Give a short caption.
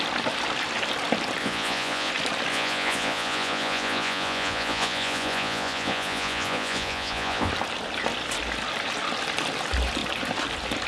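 Chicken wings deep-frying in hot oil in Dutch ovens: a steady, dense sizzle full of small crackling pops.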